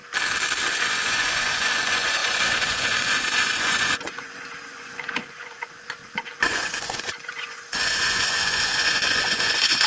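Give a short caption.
Metalworking tool noise on a narrowboat's steel engine bed.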